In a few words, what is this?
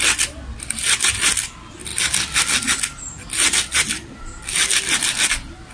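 screwdriver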